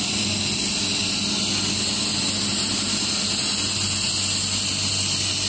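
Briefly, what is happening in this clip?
PE/HDPE pipe extrusion line running: a steady, loud machine noise from the extruder and its barrel heater fans, with high, even whining tones over a low hum.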